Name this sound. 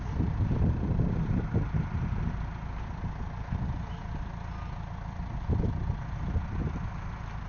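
backhoe engine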